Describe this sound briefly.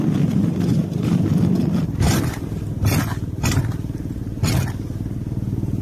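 Engine of a vehicle towing a loaded inflatable sled across snow and ice, running steadily.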